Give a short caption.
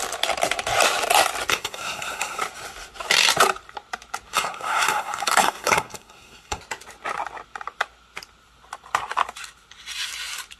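Cardboard box and clear plastic packaging being handled and opened.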